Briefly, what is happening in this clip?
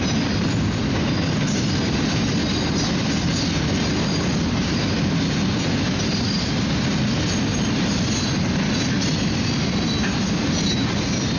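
Double-stack intermodal well cars rolling past: a steady low rumble of steel wheels on rail, with brief high squeals and clicks scattered throughout.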